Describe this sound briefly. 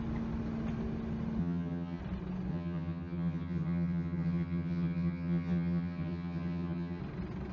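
Scania OmniCity diesel double-decker bus heard from inside while under way: a steady engine and drivetrain drone with knocks and rattles from the body over bumps.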